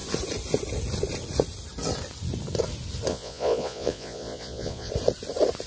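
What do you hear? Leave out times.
Onion-tomato masala frying in hot oil in an aluminium pot with a steady sizzle.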